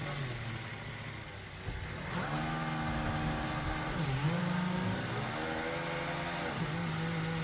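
Onboard engine sound of a 2021 Formula 1 car's 1.6-litre V6 turbo-hybrid during a pit stop: a steady note on the pit-lane speed limiter, sagging in pitch about one and a half seconds in, then rising again with two brief dips before holding a steady note as the car runs down the pit lane.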